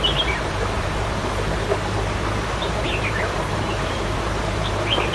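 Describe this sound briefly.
Red-whiskered bulbul calling, three short, quick phrases of chirping notes, faint against a steady hiss.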